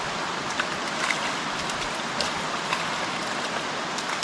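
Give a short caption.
Steady rush of a rocky mountain creek's flowing water.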